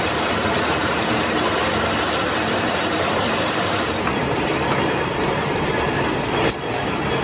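Old gear-hobbing machines running with a steady mechanical din. A single sharp click comes about six seconds in.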